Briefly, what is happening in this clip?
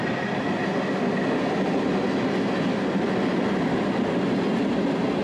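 CSX freight train cars rolling past on the rails: a loud, steady rumble and clatter of steel wheels on track.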